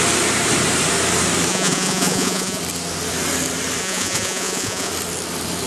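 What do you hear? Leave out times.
Steady drone of running machinery.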